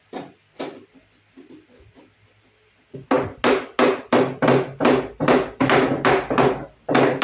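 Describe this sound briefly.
Small hammer striking the wooden frame of a cabinet's slatted panel.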